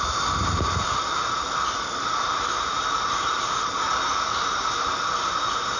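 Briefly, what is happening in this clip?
Ultrasonic dental scaler running against heavily tartar-coated teeth: a steady high whine over a hiss of water spray.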